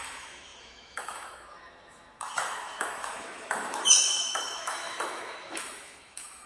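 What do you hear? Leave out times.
Table tennis rallies: the ball clicks sharply off the bats and the table in quick back-and-forth runs, with short pauses between points.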